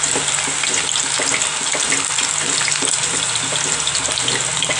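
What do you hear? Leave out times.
Hot oil sizzling and crackling steadily as raw banana slices are shaved off a hand slicer straight into the pan to fry, with scattered light ticks of slices dropping in.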